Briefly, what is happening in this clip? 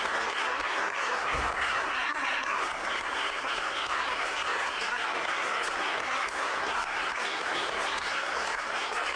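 Audience applauding.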